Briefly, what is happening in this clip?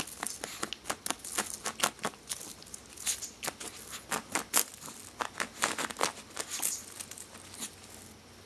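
Irregular scratchy crackles and clicks as a Miniature Pinscher paws at a cicada on a carpet.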